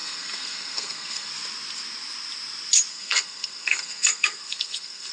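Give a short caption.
Scattered metal clinks and knocks as a car's rear lower control arm and its bolts are handled and fitted back into place under the car.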